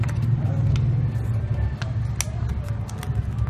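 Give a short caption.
Square of origami paper being folded and creased by hand: irregular soft crinkles and sharp little snaps of the paper, over a steady low hum.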